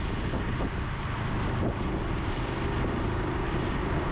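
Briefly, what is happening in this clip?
Honda Super Cub C125's single-cylinder four-stroke engine and exhaust running on the move, the pitch rising and falling slowly with engine speed.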